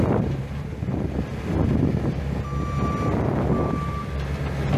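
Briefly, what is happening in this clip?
A Bobcat skid steer's four-cylinder diesel engine running and working.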